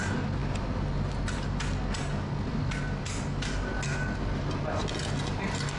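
Fish-market background noise: a steady low hum with scattered light clicks and knocks.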